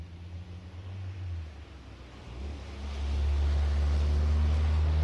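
Diesel locomotive engine running close by: a deep steady drone with a rumble over it, swelling about two and a half seconds in and staying loud.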